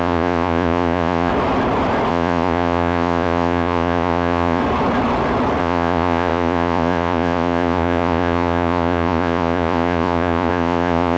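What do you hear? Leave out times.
Police car siren cycling in rapid repeated sweeps, heard from inside the patrol car over loud engine and road noise at highway speed.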